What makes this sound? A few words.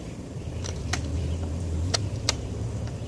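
knife whittling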